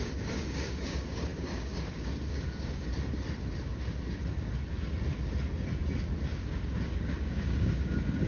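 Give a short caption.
Freight train passing.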